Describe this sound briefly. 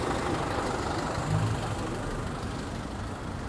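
City bus diesel engine running close by, a steady low rumble with general traffic noise around it.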